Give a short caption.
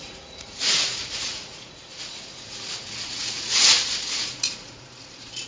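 Thin plastic bag rustling and crinkling as it is handled.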